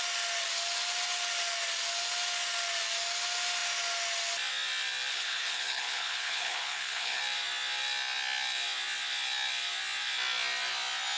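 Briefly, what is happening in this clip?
Angle grinder grinding a steel knife blank: a steady motor whine that wavers slightly under a loud hiss of abrasive on steel.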